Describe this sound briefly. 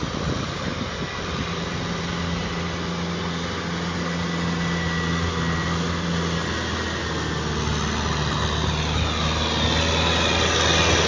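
Compact diesel tractor engine running steadily as the tractor tills a wet paddy with a rear rotary tiller, growing louder as it comes closer.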